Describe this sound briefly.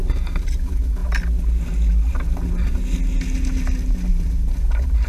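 Small fishing boat's motor running under a heavy, steady low rumble.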